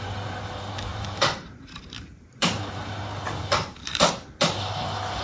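Motorised Luxaflex venetian blind running in short stretches: a steady motor hum that stops and restarts about three times, with a sharp click at each stop and start, as the slats tilt open.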